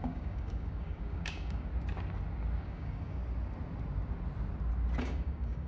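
Motorcycle handlebar being handled and set back into its clamps: a few sharp metal clicks and knocks, the loudest about one and a half seconds in and again near the end, over a steady low hum.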